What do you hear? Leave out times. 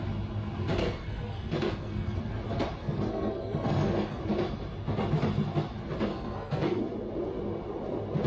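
Train running, heard from inside the rear of the train: a steady rumble of wheels on rail.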